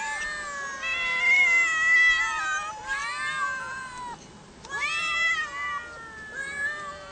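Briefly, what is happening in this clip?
Several stray cats meowing over and over, their high calls overlapping and rising and falling in pitch.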